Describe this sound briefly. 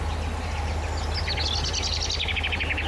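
Small birds chirping and singing.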